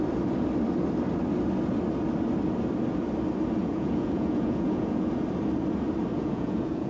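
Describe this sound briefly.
Propane ribbon-burner gas forge running flat out, its three burners and combustion-air blower making a steady rushing noise. The forge is at working heat, about 1600 degrees.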